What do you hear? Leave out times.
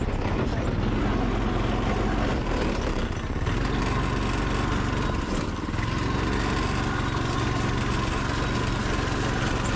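Off-road go-kart's small engine running steadily while the kart is driven along.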